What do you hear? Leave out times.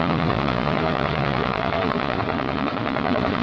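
Steady engine drone with a constant low hum, running on without a break.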